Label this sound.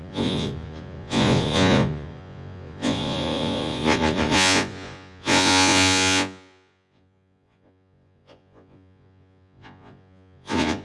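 impact wrench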